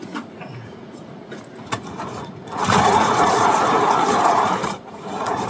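A paint-pour turntable spun hard by hand with a wet canvas on it: a click about three seconds in, then a steady whirring rush for about two seconds that dies away. It was spun too hard.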